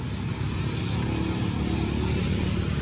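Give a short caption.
Steady outdoor background noise.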